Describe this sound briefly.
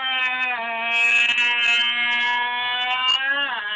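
A person's voice holding one long, loud wailing note, its pitch drifting down and stepping lower a few times.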